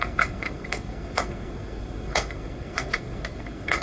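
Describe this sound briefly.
A custom magnetic Rubik's Clock being handled.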